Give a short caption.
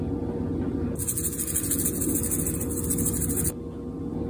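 Seasoning shaker bottles shaken over a pot.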